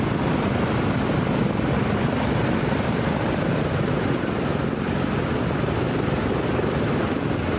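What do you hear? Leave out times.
The four Pratt & Whitney R-2800 radial piston engines of a Douglas DC-6A running steadily on the ground, propellers turning: a deep, even drone.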